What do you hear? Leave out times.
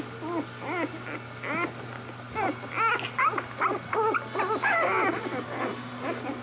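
A litter of one-week-old puppies squeaking and whimpering as they nurse.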